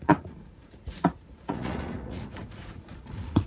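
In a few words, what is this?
knocks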